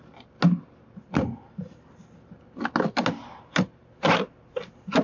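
Plastic kick panel trim and door sill guard of a Ford F-150 being pulled off by hand: a series of sharp snaps and clicks as the retaining clips let go and the plastic knocks, some single and a few in quick pairs.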